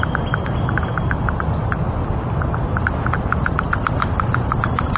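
Baitcasting reel's drag clicking as a big flathead catfish pulls line off against a light drag. Sparse, irregular clicks give way about halfway through to a faster, louder, steady run of about seven clicks a second.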